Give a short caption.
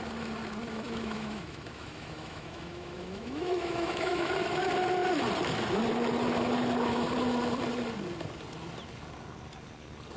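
Aquacraft Motley Crew RC boat's motor whining out on the water.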